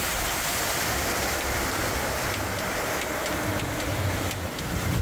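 Passenger speedboat running fast over open sea: a loud rush of wind and water spray over the engine's low drone, with a few short knocks from the hull meeting the waves.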